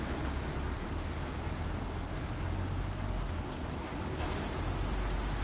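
Wind buffeting the microphone: a steady low rumble that swells and eases, with a hiss over it.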